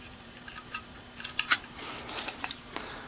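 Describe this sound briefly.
Small metallic clicks, taps and scrapes of an opened hard drive being worked by hand, its platter turned while the read/write head is pressed against it, scoring the disk surface.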